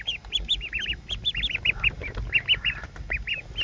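Ducklings peeping, a quick, overlapping run of short, high chirps, several a second.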